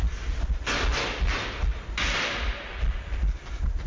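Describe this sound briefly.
Running footfalls from a head-mounted action camera: a steady rhythm of thuds with low buffeting on the microphone. A few bursts of rushing noise come and go.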